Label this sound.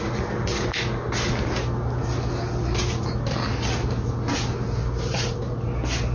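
footsteps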